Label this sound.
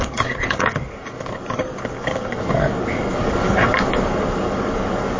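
Rubik's Cube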